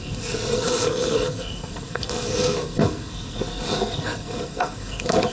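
A homemade sheet-metal inverter housing being handled and turned around on a concrete floor: faint rubbing and scraping with a few sharp knocks, the loudest about three seconds in.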